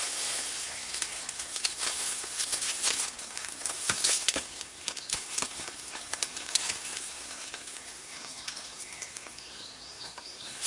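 Dense crackling and rustling of dry leaf litter and twigs, with many sharp clicks, as a log hatch covered in leaves is lifted and held open; a bird chirps now and then. It cuts off suddenly about ten and a half seconds in, and a faint chirping follows.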